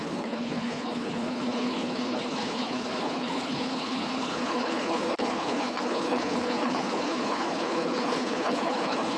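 Montreal Metro Azur train car running between stations on rubber tyres, heard from inside the car: a steady loud rumble with a few humming tones held over it.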